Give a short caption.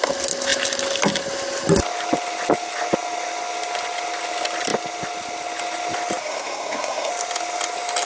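Plastic clicks, taps and rattles from handling a disassembled cassette player boombox: its circuit boards, a knob and the plastic case parts being moved and fitted.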